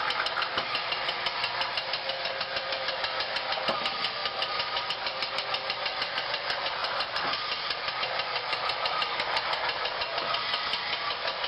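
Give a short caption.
ME-102 Astronef battery-operated tin toy spaceship switched on, its small electric motor and gears running with a steady, loud whirring buzz through the tin body as it drives the bump-and-go action and the blower that floats the styrofoam ball. A few light knocks as it bumps the enclosure's walls.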